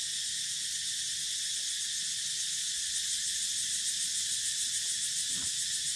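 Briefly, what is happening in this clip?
Steady, dense chorus of insects, a high-pitched pulsing hum that does not let up.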